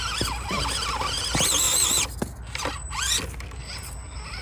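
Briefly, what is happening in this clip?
Radio-controlled scale rock crawler's electric motor and gearbox whining, the pitch rising and falling with the throttle as the truck crawls over rocks, with small clicks of tyres and chassis on stone.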